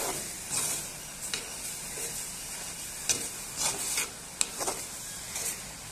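A spoon stirring cabbage and potato curry in a clay pot: short, irregular scrapes and sharp clicks against the pot, over a faint steady hiss.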